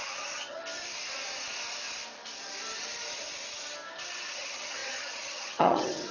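Aerosol can of truck bed liner spraying in long hissing passes, with three short breaks where the nozzle is let go. About five and a half seconds in, a louder low steady hum joins the hiss.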